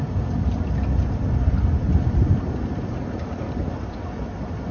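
Wind buffeting the microphone in a low, uneven rumble that gusts stronger around two seconds in, with a few faint clicks.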